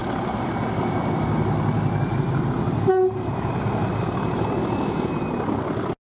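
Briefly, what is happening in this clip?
Trains approaching through stations, the sound cutting abruptly from one to the next. First a diesel locomotive's engine runs steadily and grows louder as it nears.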